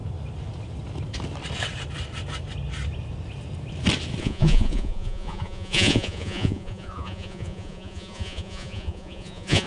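Wild turkey gobbler flogging a jake decoy, its wings slapping the decoy in a few sharp knocks several seconds apart; the loudest is a heavy thump about four and a half seconds in.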